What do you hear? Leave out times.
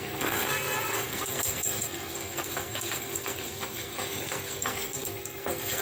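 Wooden spatula stirring and scraping a thick, bubbling cashew paste in sugar syrup around a nonstick pan, with many small irregular clicks and scrapes over a faint steady hum.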